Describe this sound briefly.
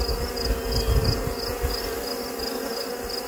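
Honeybees humming steadily around an open hive during an inspection.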